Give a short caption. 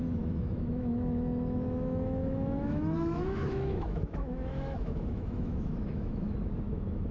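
Turbocharged 2.6-litre stroker RB25 straight-six of an R33 Skyline GTS-t under hard acceleration.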